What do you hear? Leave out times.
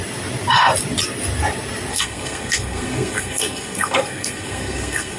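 A person eating rice with her fingers: scattered small clicks and mouth sounds of chewing.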